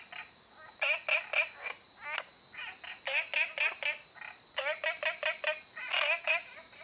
綠屋民宿, 桃米里 Taiwan - Frogs chirping and Cicadas cry
Frogs chirping, Cicadas cry, Ecological pool
Zoom H2n MS+XY